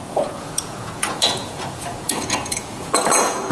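Short metallic clicks and clinks of a steel open-end wrench against the brass fittings of an espresso machine's steam valve as the tube nut is loosened, with a louder clatter of metal about three seconds in.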